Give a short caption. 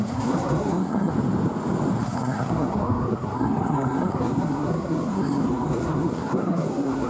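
Freight train of covered hoppers and tank cars rolling past at track speed: a steady rumble of steel wheels on rail with light clickety-clack, and faint brief high wheel squeals.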